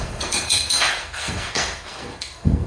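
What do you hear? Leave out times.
Metal hand tools clinking and clicking against a Yamaha YZ250 engine as a socket wrench is fitted to the cylinder bolts.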